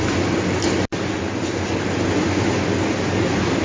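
Steady room noise, a low hum with hiss, broken by a brief dropout to silence about a second in.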